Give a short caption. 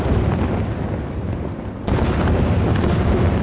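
Aerial firework shells bursting.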